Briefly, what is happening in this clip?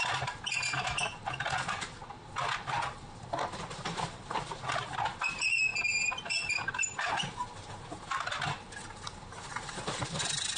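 Small metal parts of a rusty die-cast toy dump truck being handled and pried apart with pliers: irregular clicks, taps and clinks.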